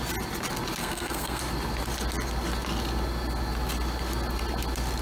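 Light handling noises of plastic medical parts: scattered small clicks and faint crinkles as a breathing-circuit filter is fitted to a test lung, over a low steady hum.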